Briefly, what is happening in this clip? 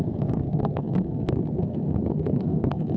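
Wind buffeting the microphone of a bicycle-mounted camera riding on wet pavement in the rain.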